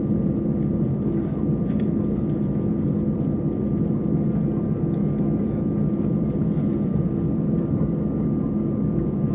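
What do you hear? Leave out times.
Steady cabin drone of an Airbus A320 on the ground with its jet engines running: a low hum with a thin steady whine above it.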